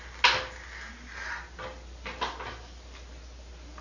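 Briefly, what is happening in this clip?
Hair-styling tools being handled while straightening hair.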